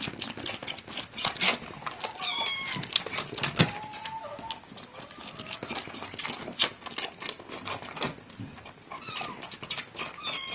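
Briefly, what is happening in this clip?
Young lamb sucking milk from a plastic baby bottle: a run of quick, irregular sucking and smacking clicks.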